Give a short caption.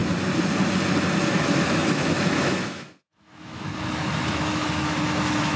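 Claas Trion 530 combine harvester working through standing maize, with a tractor and grain trailer running alongside, heard as four short clips that each fade in and out.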